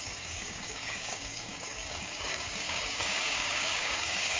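Ginger-garlic paste sizzling in hot oil in a pan, the sizzle growing louder about two and a half seconds in.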